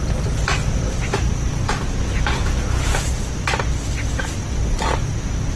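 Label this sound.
hoe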